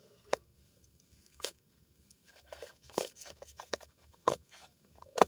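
Plastic lunch boxes being handled and their snap-on lids opened, with a plastic carrier bag crinkling: a handful of sharp, separate clicks and light crackling, faint overall.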